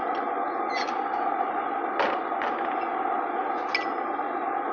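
Light knocks and clinks of steel tools and tongs handled on an anvil, with no hammer blows. The last, about three and a half seconds in, gives a short metallic ring. A steady rushing noise runs underneath.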